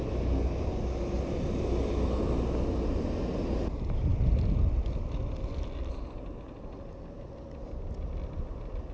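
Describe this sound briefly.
Ride noise from a Lime electric rental scooter: wind on the microphone and the wheels rumbling over pavement.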